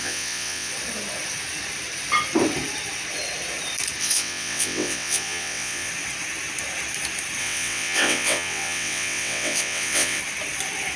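Rice boiling hard in water in a small saucepan over a gas burner: a steady hiss with scattered sharp ticks and pops, a pair about four seconds in and another pair about eight seconds in.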